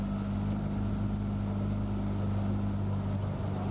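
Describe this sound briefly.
Motorboat engine running at a steady speed.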